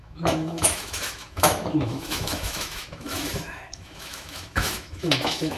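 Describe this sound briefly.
Plastic packaging rustling and hard plastic parts knocking as an electric pressure washer's high-pressure hose and fittings are handled.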